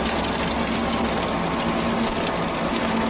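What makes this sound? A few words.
oil expeller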